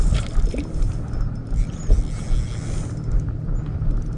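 Spinning reel being wound as a hooked bass is brought to the boat, with small scrapes and ticks over a steady low rumble of wind and water.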